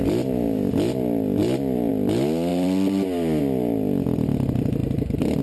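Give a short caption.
Honda CRF230 dirt bike's single-cylinder four-stroke engine being ridden on a trail, revving up and down.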